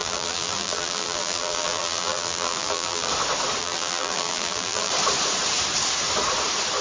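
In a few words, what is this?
rain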